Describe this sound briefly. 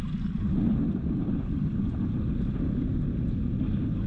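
Fishing boat's motor running steadily, a low, even rumble, as when trolling lures behind the boat.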